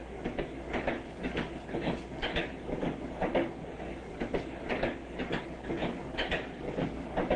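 Railroad car rolling on the track: a steady rumble with irregular sharp clicks about once or twice a second as the wheels pass over rail joints.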